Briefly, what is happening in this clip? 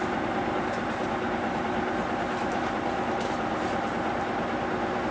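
Mitsubishi Fuso Aero Star (2PG-MP38FK) city bus heard from inside the cabin, its diesel engine running at an even, unchanging speed with a steady hum.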